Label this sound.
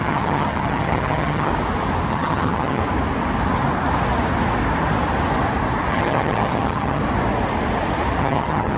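road traffic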